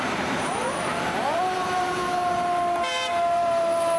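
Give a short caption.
Fire apparatus diesel engines and road noise rumble as the emergency vehicles pull out.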